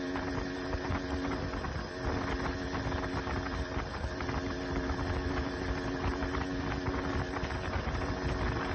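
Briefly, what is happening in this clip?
Gas-electric motorized bicycle running at road speed.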